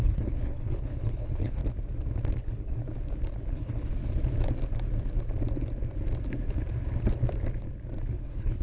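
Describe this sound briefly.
Mountain bike riding down a dirt trail: a steady low rumble of wind buffeting the camera microphone over the hiss of the tyres on the dirt. Scattered short clicks and knocks come from the bike over bumps.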